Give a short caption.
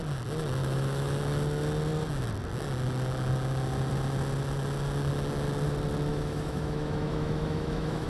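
Suzuki Bandit's inline-four engine on a ride with steady wind rush on the microphone.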